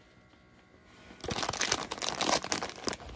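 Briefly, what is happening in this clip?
Intermittent rustling and crinkling of something being handled, with scattered clicks, in several separate bursts.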